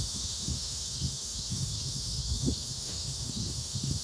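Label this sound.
insects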